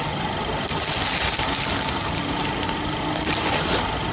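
Rustling and crackling of leaves and twigs in two short spells, with small snapping clicks.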